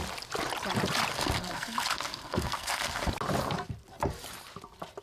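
Leafy greens being swished and rinsed in a stainless steel basin of water, with splashing and sloshing. It goes quieter near the end, with one sharp knock about three and a half seconds in.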